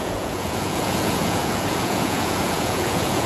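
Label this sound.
waterfall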